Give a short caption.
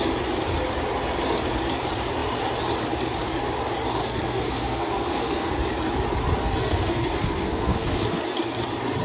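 Large-scale model freight cars rolling past at rail level: a steady rumble and clatter of metal wheels on the track.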